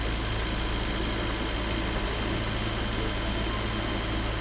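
A sailboat's engine running steadily while under way, heard inside the cabin as a constant low drone under a steady rushing noise.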